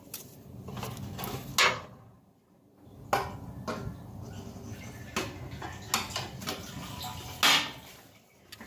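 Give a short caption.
Irregular metallic clinks, clicks and knocks of hand tools and hardware being worked on a pickup's fuel tank while its fuel sending unit is unfastened and worked loose.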